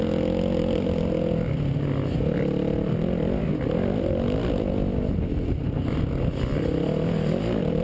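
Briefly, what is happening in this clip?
Off-road dirt bike engine running hard under the rider, its pitch rising and falling over and over with throttle and gear changes, heard from a helmet-mounted camera.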